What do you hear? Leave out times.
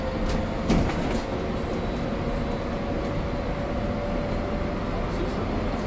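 Cabin noise of an electric city bus under way.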